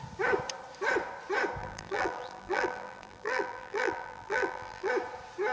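Plott hound barking in a steady, evenly spaced rhythm, about two barks a second, as a dog does when baying at a wild boar.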